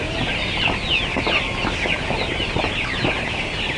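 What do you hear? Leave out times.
A flock of Giriraja chickens chattering and clucking, a constant mass of short high chirps.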